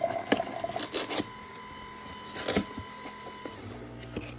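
Cardboard product box being handled and its top flap pulled open: several sharp taps and scuffs of cardboard, clustered in the first second and a half and again near three seconds in.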